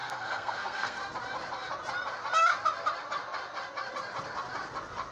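A flock of hens clucking, many calls overlapping, with one hen giving a louder, sharper call about halfway through.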